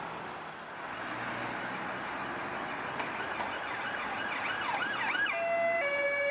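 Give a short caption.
British police sirens over traffic: first a slow wail rising in pitch.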